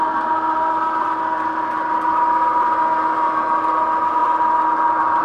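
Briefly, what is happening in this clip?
A model CC 6558 electric locomotive running along layout track.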